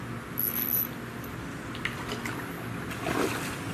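Spinning reel's drag buzzing in short high-pitched spurts, with a few reel clicks, as a hooked peacock bass pulls line off against it.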